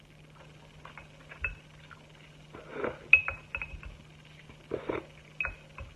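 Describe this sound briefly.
Close-up eating sounds: sips and slurps from a wooden spoon in three bouts, with chewing, and short high clinks of a metal fork against ceramic dishes.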